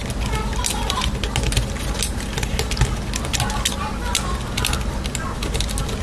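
Small irregular clicks and taps of plastic parts being handled and pressed into a mini projector's plastic housing during reassembly.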